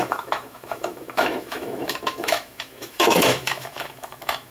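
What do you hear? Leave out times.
Hard plastic clicking and snapping as the clip-on cover is pried off an empty continuous ink supply (CISS) ink tank.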